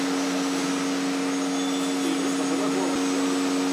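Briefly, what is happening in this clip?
Automated rotary parts feeder on an assembly line running: a steady electric machine hum with two steady tones.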